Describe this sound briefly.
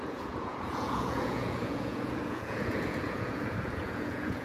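MAZ 303.E10 electric bus standing at a stop, humming steadily with a few held tones, over the noise of street traffic.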